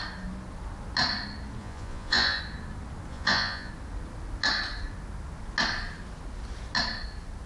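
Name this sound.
metronome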